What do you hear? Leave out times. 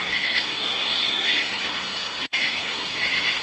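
Night insects calling: a steady high trill.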